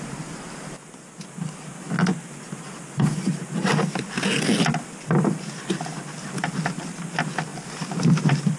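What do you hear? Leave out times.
Hands handling a power cable at a BLUETTI EB70 portable power station.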